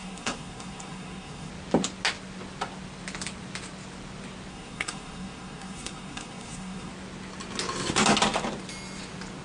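Sparse light clicks and taps over near silence, with a short cluster of louder ones about eight seconds in.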